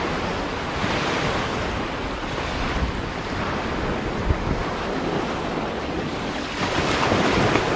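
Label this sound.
ocean waves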